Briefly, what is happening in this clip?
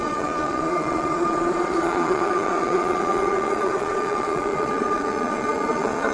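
Moscow metro train standing at the platform with its doors open, its onboard equipment giving a steady hum with a high constant whine.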